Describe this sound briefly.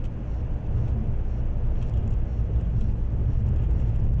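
Truck engine and tyre rumble heard from inside the cab while driving, a steady low drone whose deepest part shifts in strength a couple of times.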